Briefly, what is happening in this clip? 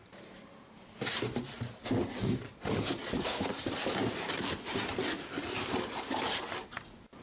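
Corrugated cardboard boxes being handled and shifted.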